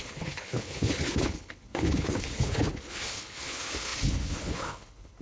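Plastic bags crinkling and cardboard boxes shifting and knocking as someone rummages through bagged produce in a dumpster, in irregular rustles and bumps.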